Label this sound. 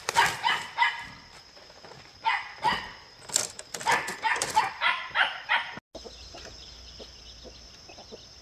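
puppy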